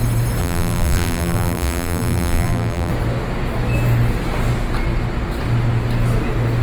Zhubei Station, Taiwan - Station hall
The new station hall, Zoom H4n+ Soundman OKM II